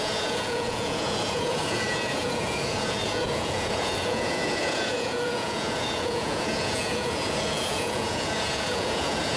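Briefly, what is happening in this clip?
Intermodal freight cars, loaded with containers and trailers, rolling steadily past at close range, making a loud, even rumble of steel wheels on rail. Thin, high, wavering wheel tones run through it, with now and then a clack.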